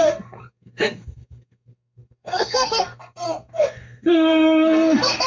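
Baby laughing in fits, stopping for about a second and a half in the middle, with one long drawn-out laugh near the end.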